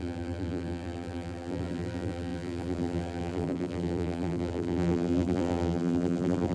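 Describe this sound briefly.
Motor scooter engine running at riding speed under steady wind and road rush. The engine note swells and eases off a few times with the throttle.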